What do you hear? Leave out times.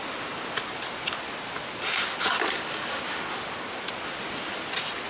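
Sheets of white origami paper being folded and creased by hand: soft rustling and crinkling, with scattered sharp crisp snaps as the creases are pressed flat.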